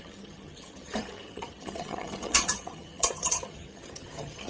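Hands squeezing water out of wet grated white radish over a stainless steel bowl, with the liquid pattering into the bowl and a few sharp clicks against the metal, about a second in and then several between two and a half and three and a half seconds.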